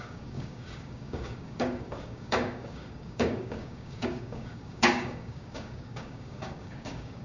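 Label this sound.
footsteps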